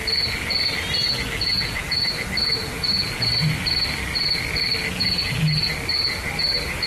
Sarnów, Poland - Sarnów Stawy ( binaural )
Evening tumult of water zoo.